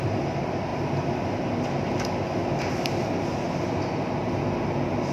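Steady rushing background noise, with a few faint clicks about two to three seconds in as a chef's knife cuts through a sheet of fresh pasta dough onto the board.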